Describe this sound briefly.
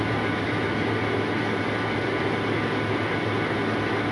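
Rice seed sorting machine running steadily: a constant machine hum with a rushing noise from its blower.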